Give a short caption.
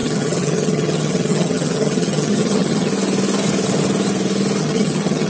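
Road vehicle engine heard from on board while driving, with a steady hum and a wash of wind and road noise.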